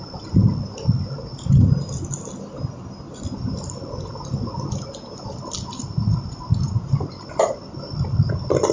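Hands handling a cardboard earphone box and its paper insert: soft irregular thumps, rustles and light clicks as the wired earphones are lifted out of the tray.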